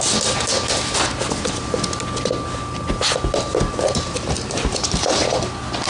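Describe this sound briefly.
Irregular light clicks and taps of a doodle puppy's paws and claws on a hard floor as it moves about.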